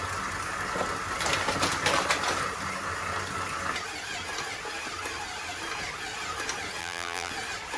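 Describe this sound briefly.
Electric dough mixer running steadily as it kneads a batch of dough.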